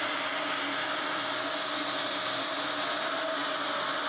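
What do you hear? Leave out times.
Epilog Mini 24 CO2 laser cutter at work cutting 3 mm wood: a steady rush of moving air.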